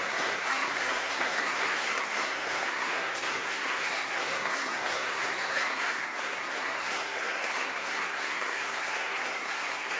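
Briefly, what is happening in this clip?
Audience applauding steadily, the clapping gradually dying down over the last part.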